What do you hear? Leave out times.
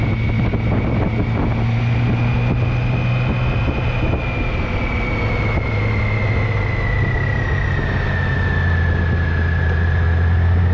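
Motorcycle engine running steadily at cruising speed, with wind rushing across the microphone and a thin high whine that drifts slowly up and down in pitch.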